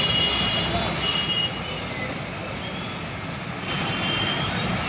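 Steady heavy engine rumble from a parked fire engine and passing road traffic, with short high-pitched tones sounding on and off.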